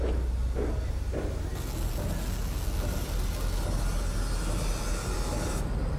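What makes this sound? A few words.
gas hiss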